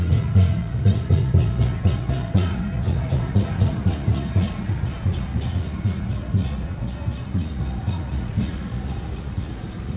Luzhou, New Taipei City - Crossroads Edge
Crossroads Edge, Traditional temple parading, Traffic Noise, Binaural recordings, Sony PCM D50 + Soundman OKM II